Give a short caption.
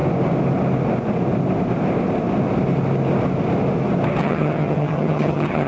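A group of Chinese barrel drums played together in a continuous fast roll, a steady dense rumble with no separate beats standing out.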